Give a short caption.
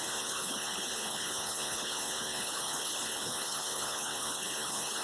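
Steady rush of a mountain stream and its cascades in a rocky gorge.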